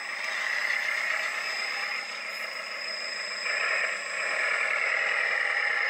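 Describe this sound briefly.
Simulated diesel engine sound from an RC dump truck's sound module, played through its small onboard speaker, running and swelling up in pitch and volume several times as the truck is driven. A steady high whine runs underneath throughout.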